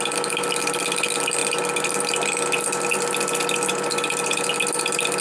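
A spoon stirring sugar into water in a glass mason jar: a quick, steady run of light clinks and taps against the glass, with the swish of the liquid.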